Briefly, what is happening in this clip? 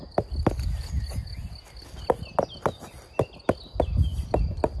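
Repeated mallet taps on flexible recycled-plastic garden edging, driving it down into a slit in the soil.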